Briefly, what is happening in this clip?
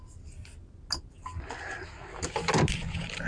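Metal tools and parts being handled.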